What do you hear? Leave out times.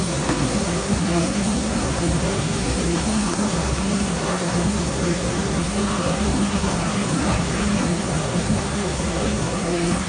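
Shaved steak, onions and peppers sizzling on a flat-top griddle over a steady hum.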